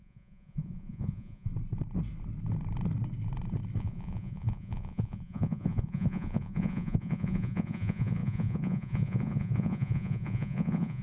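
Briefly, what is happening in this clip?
Steel roller coaster train pulling out of the station and climbing the chain lift hill: a loud, rapid clatter of chain and anti-rollback clicks over a steady low drone from the lift.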